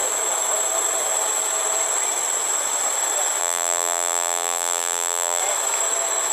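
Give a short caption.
Steady, high-pitched chorus of insects droning without a break.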